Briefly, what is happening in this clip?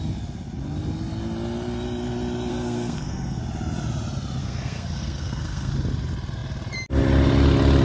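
Small quad bike engines revving on sand, the pitch rising and falling as the throttle opens and closes.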